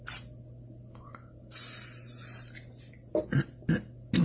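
Aerosol can of Ballistol oil sprayed onto a rag: a short puff, then a hiss lasting about a second. Near the end come several short, loud voice sounds, the last the loudest.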